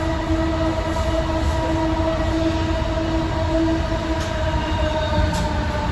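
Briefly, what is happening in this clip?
An AirTrain JFK car's linear-induction motor whines over a steady low rumble of the wheels on the guideway.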